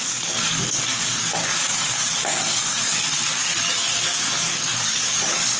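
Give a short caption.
Pieces of meat in a thick tomato sauce sizzling in a metal frying pan as a wooden spoon stirs them, with a scattering of short scrapes and knocks of the spoon against the pan.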